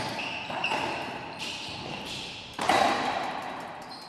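Racquetball doubles rally: sharp ball strikes that echo around the enclosed court, with the loudest hit about three seconds in, and short high squeaks of sneakers on the hardwood floor in the first second and a half.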